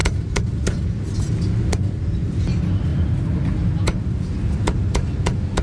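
Heavy meat cleaver chopping roast pork and duck on a thick wooden chopping block: sharp knocks in quick runs of a few a second, sparser in the middle. Steady rumble of street traffic underneath.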